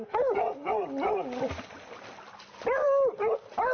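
Hunting dogs barking and yelping in a quick run of short calls, then, after a pause, two longer barks near the end.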